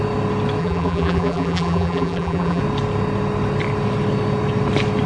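Metal spoon clicking faintly against a plastic food container about half a dozen times at irregular spacing, over a steady background hum with two held tones.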